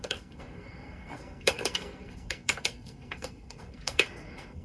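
Handheld can opener clicking and tapping against a tin can as it is worked onto the rim: scattered light clicks at irregular intervals, the loudest cluster about a third of the way in.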